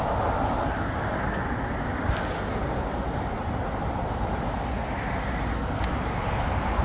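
Steady rush of traffic on a busy main road, cars passing continuously, with a few faint clicks over it.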